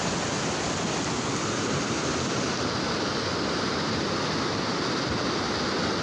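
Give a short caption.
Muddy floodwater rushing fast down a stream channel in spate, a steady continuous rush of turbulent water as a flash flood comes through.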